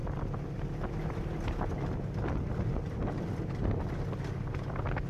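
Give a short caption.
Side-by-side off-road vehicle's engine running steadily while it drives along a dirt track, with wind buffeting the microphone and scattered short knocks and rattles from the rough ground.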